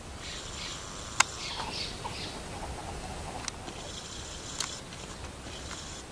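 Young mantled howler monkey giving two soft, raspy bouts of practice howling, a thin, breathy imitation of an adult howl, with a few sharp clicks in between.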